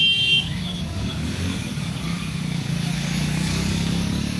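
Street traffic: a brief high horn toot at the start, then a vehicle engine running close by, growing louder over the second half.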